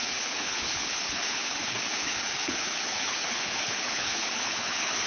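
Steady rushing of a tall waterfall, the Cachoeira do Avencal, cascading down a rock face.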